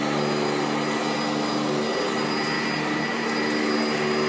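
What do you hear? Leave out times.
Sanitaire SC679J upright vacuum cleaner running continuously while being pushed back and forth over the floor. It makes a steady motor hum with a high whine, and the pitch shifts slightly from stroke to stroke.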